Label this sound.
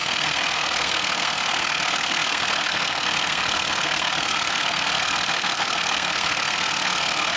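car engine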